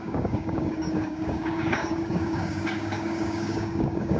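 Komatsu PC200 hydraulic excavator digging: the diesel engine runs under load with a steady whine over its rumble, and a few knocks come from the bucket working in the rocky trench.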